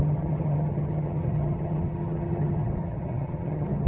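Car engine running under way, heard from inside the cabin, a steady low drone with road noise. About three seconds in the engine note eases off and drops in level, then picks up again at a slightly higher pitch near the end.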